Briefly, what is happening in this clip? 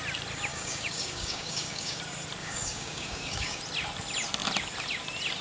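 Birds calling in a tree: many short, sharp high chirps, with a busy chatter in the first part.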